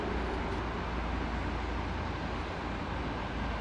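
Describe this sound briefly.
Passenger train approaching on the rails.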